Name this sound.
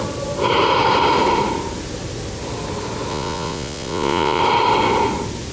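breathing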